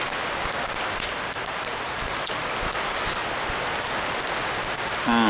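Light drizzle and a small campfire: a soft hiss with scattered sharp ticks and pops, the loudest a little over half a second in.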